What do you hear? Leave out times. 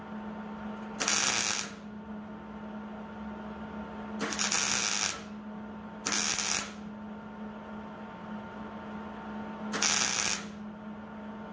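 MIG welder laying tack welds on the sheet-steel lower door post of a truck cab.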